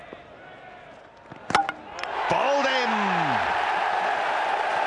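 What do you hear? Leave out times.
A quiet crowd hum.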